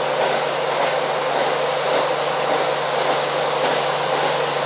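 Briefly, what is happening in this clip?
Cabin running sound of a KiHa 40 series diesel railcar at speed: the wheels click over the rail joints in a steady rhythm under continuous rumble and rail noise.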